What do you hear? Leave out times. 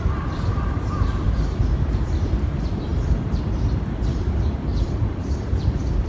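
Birds calling in the trees.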